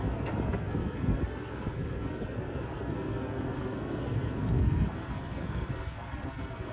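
Wind buffeting the microphone in gusts, a heavy, uneven low rumble that surges hardest about four and a half seconds in.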